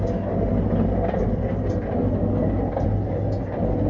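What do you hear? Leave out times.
1947 MacEntee bore pump running steadily with a constant motor hum, cut in by its pressure switch to build the water line's pressure back up. A few light clicks sound over it.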